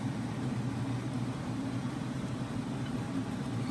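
Steady low mechanical hum, like a running fan or appliance motor, holding an even level throughout.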